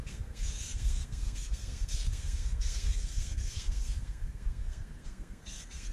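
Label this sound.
cloth rubbing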